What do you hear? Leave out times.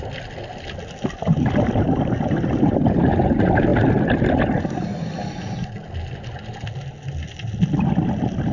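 Scuba diver breathing through a regulator underwater.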